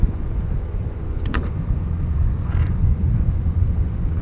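A steady low rumble, with a few light clicks and rattles from fishing pliers and a rod being handled while a tangled line is sorted out.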